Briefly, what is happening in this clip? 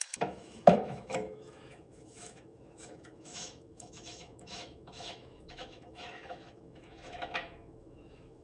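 Pipe wrench and metal compressor fittings clinking, scraping and rattling in a long run of quick, irregular clicks as the wrench is worked onto the pressure-switch manifold.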